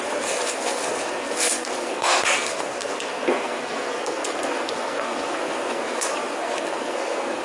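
Pot of chili bubbling at a simmer, with scattered small pops and a brief knock about two seconds in.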